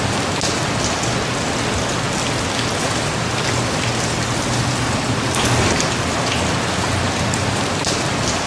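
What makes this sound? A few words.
rain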